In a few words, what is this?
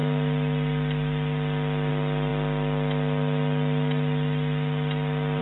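mains hum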